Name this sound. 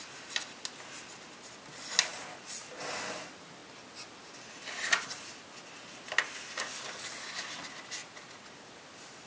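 paper folding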